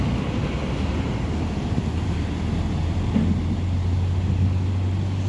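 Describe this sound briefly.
Heavy truck diesel engine running at low speed with a steady low drone and road noise as the truck pulls away.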